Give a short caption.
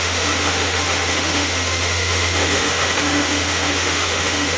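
Belt grinder's electric motor running steadily with a low hum and a thin high whine, while a knife blade is cleaned up against its contact wheel at 120 grit.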